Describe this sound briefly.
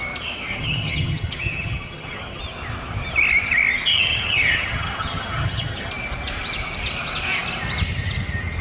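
A chorus of many birds calling at a dusk roost: short repeated chirps and trills.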